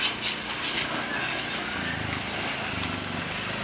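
A motor scooter's engine approaching, a low hum that grows louder from about halfway through. Before it, a few light clicks and knocks as a car door is opened.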